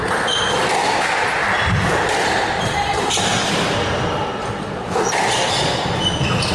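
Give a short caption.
Squash rally: the ball cracking off rackets and the walls again and again, with short high squeaks from the players' shoes on the wooden court floor.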